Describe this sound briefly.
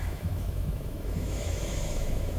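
A woman's slow breathing, close to the microphone.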